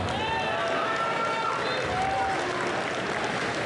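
Spectators applauding and cheering, a steady wash of clapping with some voices shouting from the crowd, as a swimmer is introduced.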